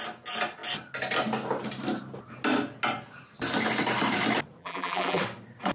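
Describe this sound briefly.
Workshop assembly noises: irregular clinks, clatters and knocks of steel parts, bolts and hand tools being handled. The sounds stop and start abruptly, with a few sharper knocks standing out.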